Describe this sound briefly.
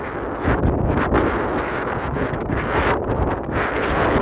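Wind buffeting the microphone.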